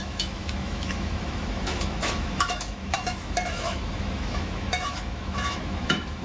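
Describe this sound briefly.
Dishes, glasses and cutlery clinking, a dozen or so sharp clinks with short ringing scattered irregularly over a steady low hum.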